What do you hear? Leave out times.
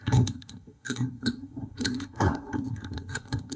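Fingernails tapping and clicking on a small die-cast Hot Wheels dragster and the tabletop while the toy is handled and its wheels turned: an irregular run of light clicks and ticks.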